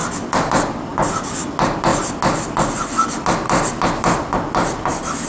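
Marker pen writing on a whiteboard: a quick, irregular run of short strokes and taps, a few of them squeaking.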